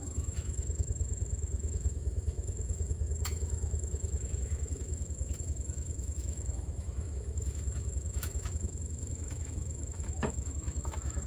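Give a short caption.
A steady high-pitched insect drone, like crickets, over a low rumble, with scattered sharp clicks and knocks.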